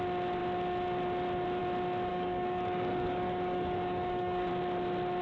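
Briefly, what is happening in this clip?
Steady hum of a model plane's electric motor and propeller, with two held tones over a constant hiss, as carried over the FPV video link.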